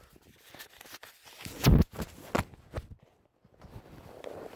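Handling noise on the camera's microphone as it is lowered: a few knocks and rubs, the loudest a deep thump about two seconds in, a moment of near silence, then faint rustling.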